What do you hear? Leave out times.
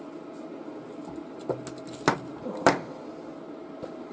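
Stick arc welding.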